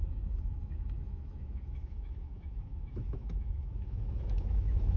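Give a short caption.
Car driving along a gravel road, heard from inside the cabin.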